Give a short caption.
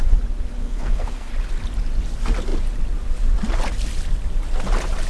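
Strong wind rumbling on the microphone on an open boat in choppy water.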